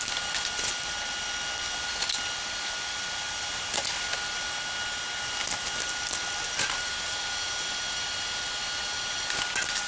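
Scattered light clicks and taps as a soldered perfboard circuit board and small hand tools are handled and set down on a desk, about ten at irregular intervals, over a faint steady hiss.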